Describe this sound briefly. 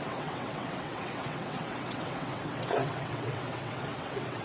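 A steady hiss.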